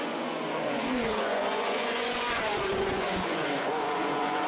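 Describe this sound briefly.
Historic touring race cars passing at full speed one after another, about half a dozen of them. Each engine note drops sharply in pitch as the car goes by.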